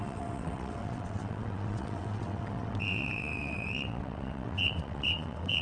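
A marching-band whistle: one long blast of about a second, then four short blasts at an even pace, over steady crowd and stadium noise. This long-then-four-short pattern is a drum major's whistle command to the band.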